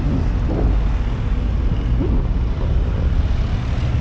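Steady road traffic noise from cars, a jeepney and motorcycles passing on a busy multi-lane road, a constant rumble of engines and tyres.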